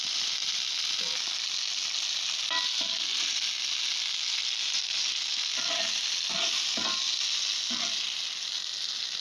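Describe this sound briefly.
Meat strips frying in hot oil in a pan, a steady loud sizzle, with scattered light clicks and scrapes from a perforated metal skimmer stirring them.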